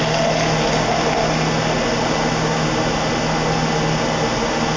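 Beer pouring from a 24-ounce can into a glass in a steady stream, foaming up into a white head.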